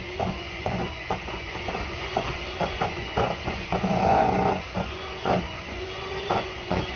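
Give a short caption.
Corded electric hand mixer running with a steady high whine, its beaters churning thick, sticky peanut butter cookie dough and knocking and scraping against a stainless steel bowl in irregular clatters.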